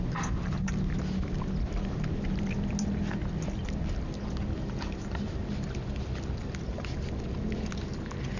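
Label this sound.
dogs licking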